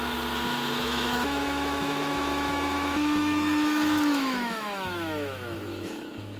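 Indian mixer grinder (mixie) running its small steel jar to grind dry-roasted coriander, pepper, cumin, fennel and dried coconut into a fine powder. The motor runs with a steady whine that steps up in pitch twice, then cuts out about four seconds in and winds down with a falling whine.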